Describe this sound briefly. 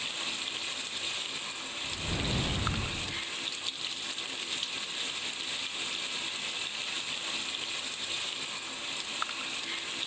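A few knocks and clicks.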